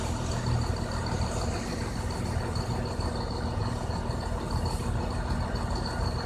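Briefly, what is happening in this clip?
Steady low hum of an idling vehicle engine, with faint constant higher whines above it.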